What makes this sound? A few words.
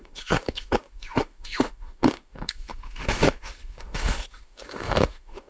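ice chewing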